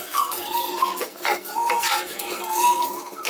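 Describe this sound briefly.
Metal spatula stirring grated carrots and sugar in a nonstick pan, clicking sharply against the pan several times, with short faint squeaky tones in between.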